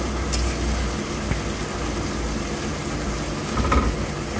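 Vegetables sizzling faintly and steadily in a pan as boiled penne is tipped in, with a couple of light knocks of pasta landing.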